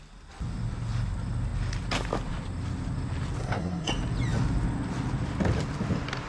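A vehicle engine running at a steady low hum, with two sharp knocks during it; the hum stops about six seconds in.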